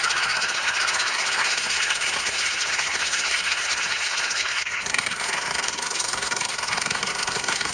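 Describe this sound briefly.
Steady mechanical running noise, loud and even.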